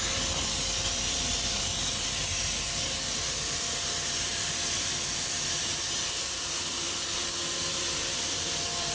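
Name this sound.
compressed air hose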